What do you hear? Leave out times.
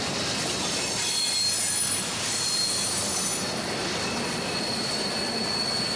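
Freight train of covered hopper cars rolling past.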